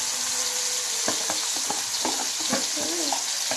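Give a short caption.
Onion, tomato, ginger and garlic masala paste sizzling as it is spooned into hot oil in a karahi: a steady frying hiss.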